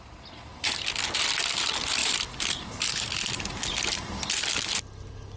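Baking paper crinkling and crackling in a metal baking tray as a soft braided bread loaf is laid onto it and settled. A dense run of sharp crackles lasts about four seconds and cuts off suddenly near the end.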